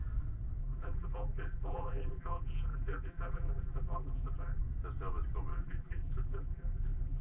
radebau/ naundorf, in the train, announcement
announcement in train while approaching dresden
soundmap d: social ambiences/ listen to the people - in & outdoor nearfield recordings
15 June, 10:00